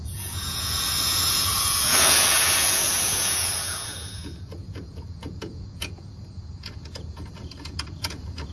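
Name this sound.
gas hiss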